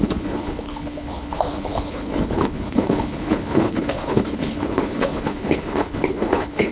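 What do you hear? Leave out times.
Close-miked chewing and biting of a chocolate-glazed curd snack (glazed syrok): wet mouth sounds and many small clicks.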